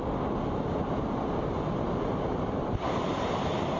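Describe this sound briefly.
Hot-air balloon's propane burner firing directly overhead in a series of blasts.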